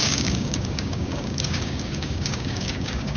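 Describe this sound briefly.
Sheet of iron-on plastic covering film crackling and crinkling as its backing sheet is peeled off.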